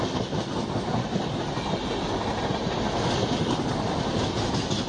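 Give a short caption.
LHB passenger coaches of an express train running past at speed: a loud, steady rush of steel wheels on rail with clicks as the wheels cross the rail joints.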